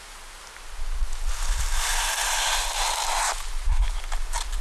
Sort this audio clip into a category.
Sound effects > Human sounds and actions